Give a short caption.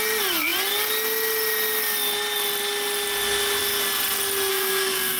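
Electric drill boring a hole, likely into rebar-reinforced concrete.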